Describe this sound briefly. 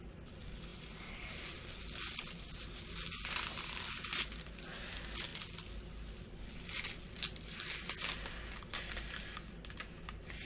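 Plastic wrap crinkling and tearing as it is pulled, stretched and pressed over a face, in irregular crackles that come and go.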